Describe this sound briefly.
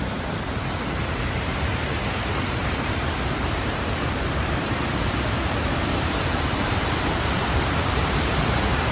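Waterfall: water rushing over a stone dam spillway in a steady rush that grows gradually louder.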